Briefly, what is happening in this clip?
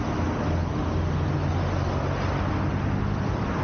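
Expressway traffic heard from a moving vehicle.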